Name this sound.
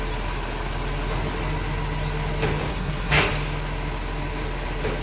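garbage truck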